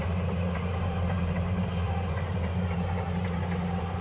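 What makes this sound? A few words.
sugarcane harvester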